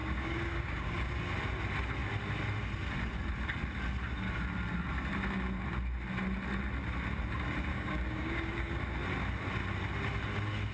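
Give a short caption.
Street stock race car's engine at racing speed, heard on board.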